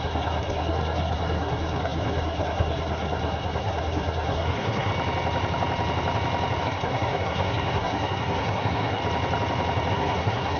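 SINGER CP6350M electric sewing machine running steadily as it sews a feather stitch through fabric, its needle working continuously. Its sound changes a little about four and a half seconds in.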